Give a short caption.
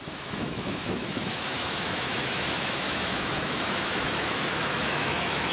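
Storm wind gusting through the trees and buffeting the microphone.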